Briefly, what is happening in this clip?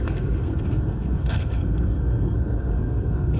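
Trading cards being flipped through in the hand, with a few soft clicks and rustles of card sliding against card over a steady low hum.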